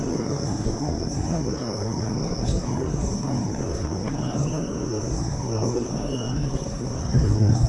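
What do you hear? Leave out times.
Steady, high-pitched insect chorus.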